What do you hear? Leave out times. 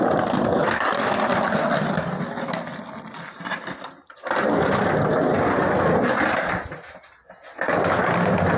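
Skateboard wheels rolling over concrete ramps and transitions, a steady rumbling roll with occasional sharp knocks. It drops out briefly a few times.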